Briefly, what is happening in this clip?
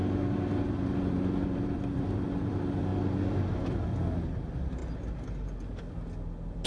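Car engine running at steady revs, heard from inside the cabin.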